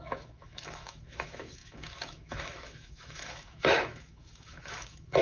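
Kitchen utensils and bowl being handled on a counter: faint scraping and rustling, then two sharp knocks about a second and a half apart, the second the louder, near the end.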